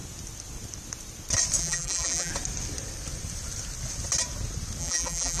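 A handful of sharp, separate clicks and clinks over a faint steady hiss, from a wood campfire burning in snow and a stainless steel camp pot being set among its logs. The first click comes about one and a half seconds in, and the rest are scattered through the remaining seconds.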